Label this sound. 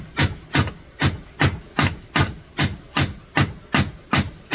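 hammer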